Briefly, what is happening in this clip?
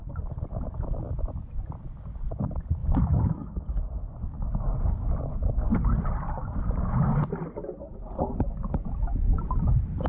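Muffled rush and gurgle of water moving around an underwater action camera as a snorkeler swims, surging in level, with scattered sharp clicks.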